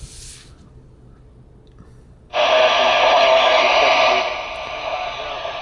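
Icom IC-A20 airband transceiver's speaker: about two seconds in, the squelch opens with a sudden loud rush of static. About two seconds later the static drops to a lower level and keeps on. A brief rustle of paper pages at the start.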